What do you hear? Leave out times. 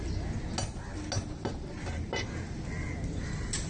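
Sharp, irregular knocks and clinks of a butcher's knife or cleaver striking meat on a chopping block, about a dozen strikes with a slight metallic ring.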